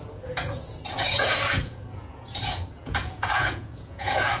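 A metal spoon stirring and scraping against a metal pot of sautéing onion, tomato and seasonings, in about five separate strokes, the longest about a second in.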